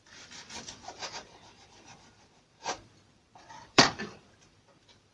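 Kitchen knife sawing through a crisp-crusted grilled tortilla sandwich in a few quick scraping strokes, followed by sharp knocks of the knife against the cutting board; the loudest knock comes a little past three and a half seconds in.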